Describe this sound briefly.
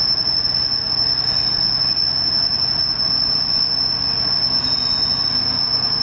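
Class 66 diesel-electric locomotive, with its EMD two-stroke V12, approaching at the head of a loaded coal train, its engine and running noise growing steadily louder. A steady high-pitched whine runs through it all.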